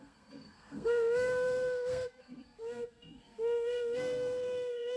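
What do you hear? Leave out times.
Santa Cruz Portland Cement No. 2 steam locomotive chuffing in a steady rhythm as it pulls its train past, the cars rolling on the rails.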